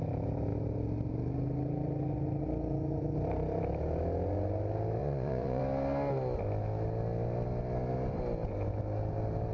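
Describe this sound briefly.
Dirt bike engine running under way, its revs climbing and dropping several times as it works through the gears.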